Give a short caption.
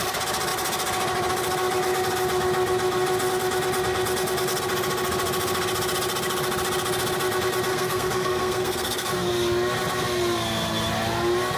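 Drift car's engine held at a steady high rev.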